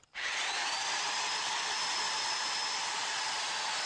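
Electric hand drill: a sharp click, then the motor spins up, its whine rising for a moment before it runs steady at full speed.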